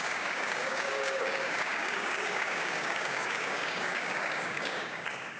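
Audience applauding, dying away near the end.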